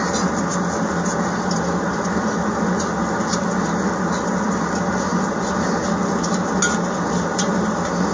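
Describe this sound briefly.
Steady low room hum from background machinery.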